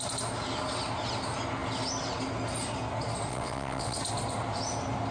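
Small birds chirping in the background, with short rapid high trills near the start, about three and a half seconds in and at the end, over a steady low hum.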